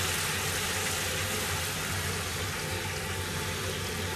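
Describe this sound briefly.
Pan juices poured into a hot cast-iron sukiyaki pot of browned chicken legs.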